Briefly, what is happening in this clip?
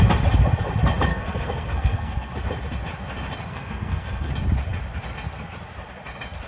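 Steam train of passenger coaches passing, its wheels clattering over the rail joints.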